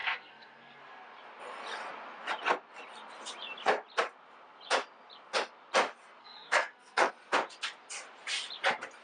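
2x4 lumber knocking and clattering against a plywood cornhole box as the frame pieces are set down and fitted in: an irregular string of sharp wooden knocks, with a short scraping slide about one and a half seconds in.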